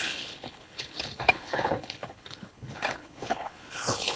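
Chopped peppers and onions frying in a skillet: a faint sizzle with small irregular crackles and clicks.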